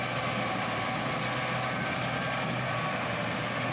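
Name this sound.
tractor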